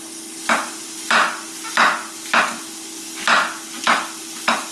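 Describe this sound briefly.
Cleaver slicing button mushrooms on a wooden cutting board.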